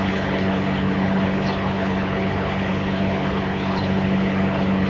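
Steady drone of a lawn mower engine running, an even hum that holds without change.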